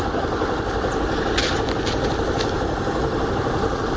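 Yamaha Factor motorcycle's single-cylinder engine idling steadily while stopped, with a few brief scratchy sounds about halfway through.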